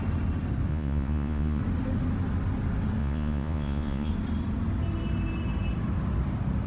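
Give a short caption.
Heavy mixed road traffic: a steady, dense rumble of motorcycle, auto-rickshaw, truck and bus engines and tyres.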